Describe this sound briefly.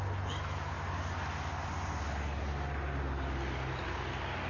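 Road traffic on the bridge.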